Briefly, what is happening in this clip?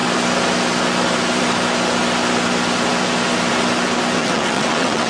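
Light aircraft's engine and propeller droning steadily in level flight, with an even rush of air noise over it.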